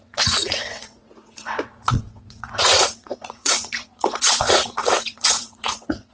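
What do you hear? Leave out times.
Close-up eating sounds: biting, crunching and wet chewing of sauce-coated chicken feet, with noodles sucked up, in short irregular bursts. A faint steady hum sits underneath.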